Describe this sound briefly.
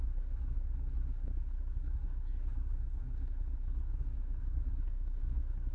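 Car engine idling steadily, a constant low hum heard from inside the cabin.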